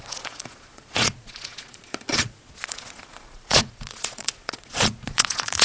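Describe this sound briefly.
Clear slime with gold glitter being stretched, squeezed and pulled apart by hand, with dense crackling and popping.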